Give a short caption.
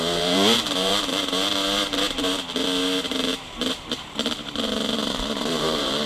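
Dirt bike engine heard from the rider's seat while riding a rocky trail, its pitch rising and falling with the throttle.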